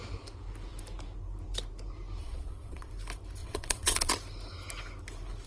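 Plastic card-binder sleeves rustling and clicking as pages of a Pokémon card binder are turned by hand, with a cluster of sharper clicks about four seconds in.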